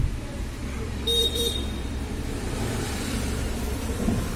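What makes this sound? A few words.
rumble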